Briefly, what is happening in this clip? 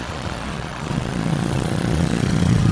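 A jet airliner passes low overhead on its landing approach.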